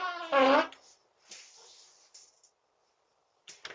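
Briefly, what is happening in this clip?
A fart picked up by a Ring doorbell's microphone.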